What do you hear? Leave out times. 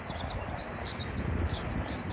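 Small birds chirping in a rapid, continuous stream of short high notes over a low, uneven rumble.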